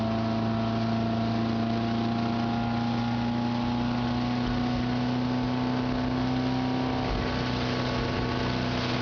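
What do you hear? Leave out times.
Motorboat engine running steadily at speed while towing, its pitch drifting slowly, over the rush of the wake.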